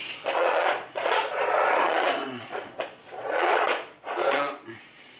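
Rubbing and rustling handling noise in several swells, with a few light knocks, as someone moves around a bathroom scale on a concrete floor.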